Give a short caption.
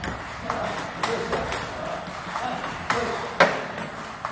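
Table tennis balls being fed and struck back with a paddle in a multiball drill.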